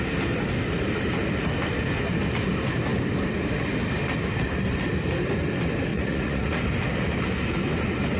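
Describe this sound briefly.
A pair of English Electric Class 50 diesel locomotives with their 16-cylinder engines passing slowly at the head of a train.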